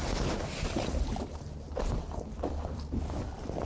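Wind buffeting the microphone on an open boat, a steady low rumble, with scattered light knocks and rustles of handling on deck and a brief hissing rush about half a second in.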